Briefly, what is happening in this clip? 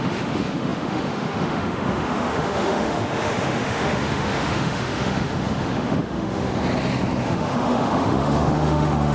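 Gusty storm wind buffeting the microphone, a steady rushing noise.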